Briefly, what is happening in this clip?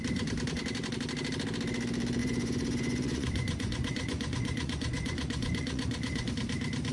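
Motorboat engine, a river 'bhotbhoti', chugging steadily with a fast, even beat.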